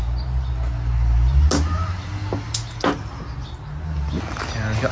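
Hand-spun string whirligig toys whirring as they are pulled and let wind back up, with a low hum and three sharp clicks about one and a half to two and a half seconds in.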